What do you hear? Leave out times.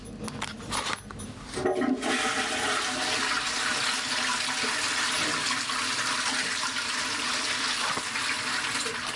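Sensor-operated automatic-flush toilet flushing, water rushing into the bowl.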